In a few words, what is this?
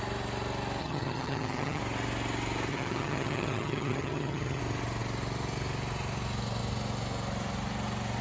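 mini dumper engine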